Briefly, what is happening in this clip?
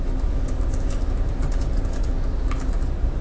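Computer keyboard being typed on: faint, irregular high clicks over a steady low hum.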